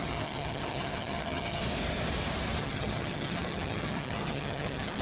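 Self-service car-wash vacuum station running steadily, its motor giving an even mechanical rushing noise that swells slightly about half a second in.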